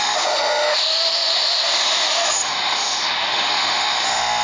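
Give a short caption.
Degen DE1106 shortwave receiver's speaker hissing with static and interference while being tuned across the 31 metre band.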